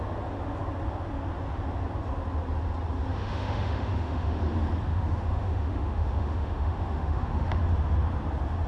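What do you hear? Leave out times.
A steady low outdoor rumble.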